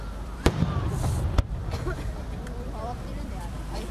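Aerial firework shells bursting overhead: two sharp bangs about a second apart in the first half, with a low rumble between them.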